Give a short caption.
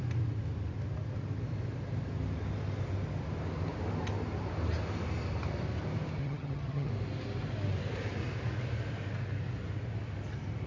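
Steady low rumble of motor-vehicle noise that runs evenly without let-up.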